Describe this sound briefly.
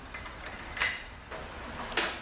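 Light metallic clinks of transmission clutch plates being handled.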